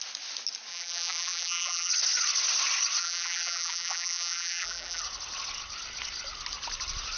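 Water splashing and trickling as a small hooked fish thrashes at the surface near a float, with a faint whine that rises and falls a little over once a second.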